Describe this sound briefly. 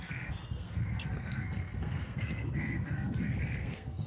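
A huge flock of rosy starlings calling together: a dense, continuous chatter of many overlapping harsh calls, over a low rumble that swells and fades.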